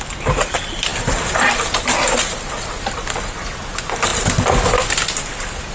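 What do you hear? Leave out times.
Scattered light knocks and clicks of wooden poles being handled and laid across a log frame, with rustling in between.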